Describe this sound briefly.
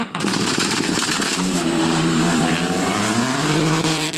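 Rally cars driven hard on a gravel stage, one after another. Their engines rise and fall in pitch with each gear change and lift, and the sound switches abruptly from one car to the next.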